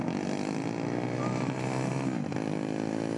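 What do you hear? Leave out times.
Several racing kart engines running at once, revving up and down so their pitches rise and fall and overlap, as the karts roll slowly past.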